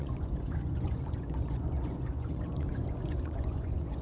Okuka Rjecine, Martinovo Selo, Rjecina river Jet plane
River flow. summer time @ Martinovo selo, Grobnik region, Croatia. Jet plane approaching and passing by